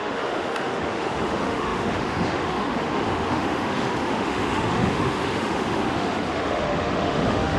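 Ocean surf breaking on a rocky shore, with wind buffeting the microphone: a steady rushing noise that slowly grows louder.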